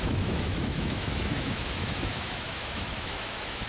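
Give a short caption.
Wind buffeting the microphone.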